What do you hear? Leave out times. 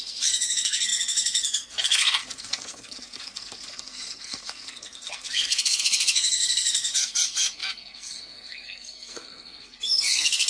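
Baby parrot chicks (sun conures and cockatiels) begging loudly while being hand-fed formula.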